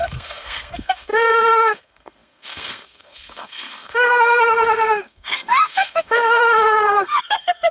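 A woman's high-pitched laughter in three long, quavering, bleat-like peals, each about a second long.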